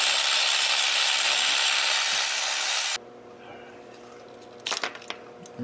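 Power ratchet running in one steady burst of about three seconds, then stopping suddenly, as it backs out the 10 mm bolts holding a Honda S2000's VTEC solenoid. A single sharp click follows about five seconds in.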